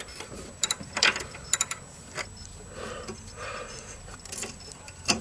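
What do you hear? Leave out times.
Ratchet wrench clicking in short runs as a 10 mm bolt is tightened into the power-steering line bracket.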